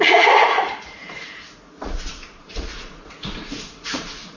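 Plant pots and a tray being picked up and handled: a scraping clatter about a second long at the start, then several lighter knocks.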